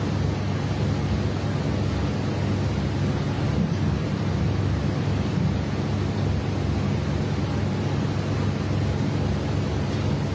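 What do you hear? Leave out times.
Steady, loud drone of machinery running on the barge during unloading: a low engine hum under an even rushing noise, with no change throughout.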